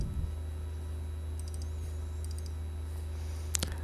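Two computer mouse clicks, one right at the start and one just before the end, with a few faint ticks between, over a steady low electrical hum.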